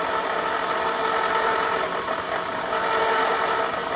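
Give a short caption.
A couple of sharp metal clinks.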